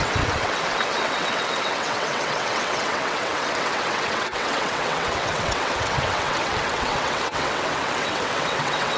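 Fast, shallow river current rushing steadily over and around rocks. A few low rumbles come through near the start and again about five and a half seconds in.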